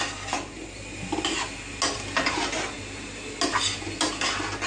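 A metal spatula scraping and knocking against a stainless steel pot while stirring chunks of vegetables in spiced oil, in about eight separate strokes, with a low sizzle underneath.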